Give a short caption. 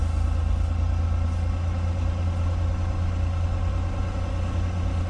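Semi truck's diesel engine running steadily with a deep, even drone.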